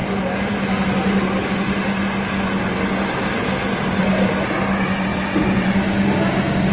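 Oxy-fuel brazing torch flame hissing steadily as copper pipe joints on an air handling unit coil are brazed, over a steady low machine hum.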